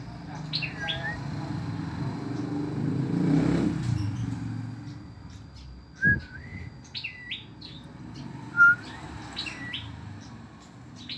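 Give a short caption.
Caged red-headed, grey-breasted prenjak, a small songbird, calling in loud, sharp chirps.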